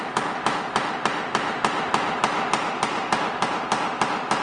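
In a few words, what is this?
power hammer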